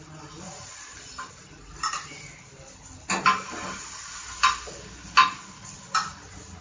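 Sliced vegetables sizzling in hot oil in a metal kadai while a spatula stirs them, scraping and knocking against the pan about half a dozen times.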